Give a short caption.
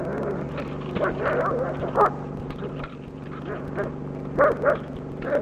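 Belgian Malinois barking in short, irregular bursts.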